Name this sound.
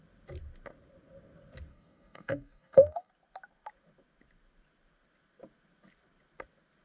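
underwater clicks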